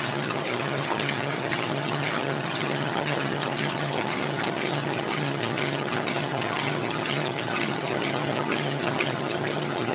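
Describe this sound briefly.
1978 Maytag washer filling its tub: a steady rush of water pouring in.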